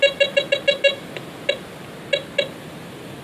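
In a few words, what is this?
metal detector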